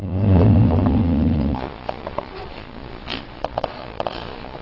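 A dog's low rumbling grunt for nearly two seconds, followed by scattered short faint squeaks and clicks from a litter of young puppies nursing.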